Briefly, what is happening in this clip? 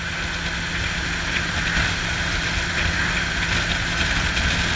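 Onboard sound of a Kawasaki Zephyr's air-cooled inline-four engine pulling along a road, with wind rushing over the microphone.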